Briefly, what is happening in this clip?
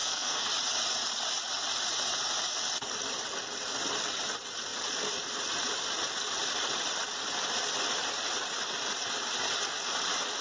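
Flour-coated chicken tenders deep-frying in hot oil in a pan: a steady, faint sizzle and crackle of the oil bubbling around the battered pieces.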